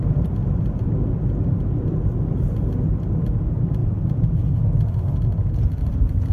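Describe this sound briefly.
Very loud exhaust of a third-generation Toyota 4Runner running with headers, a straight pipe and no muffler, heard from inside the cabin while driving.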